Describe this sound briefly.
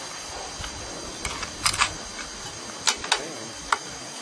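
Several sharp mechanical clicks, mostly in quick pairs.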